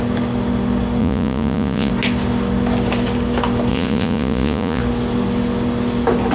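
A few light clicks and taps from cardboard game boards being handled and moved, the sharpest about two seconds in and a couple more near the end, over a steady electrical hum.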